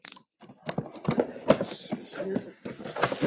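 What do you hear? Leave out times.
A cardboard box being opened with a few sharp knocks and scrapes.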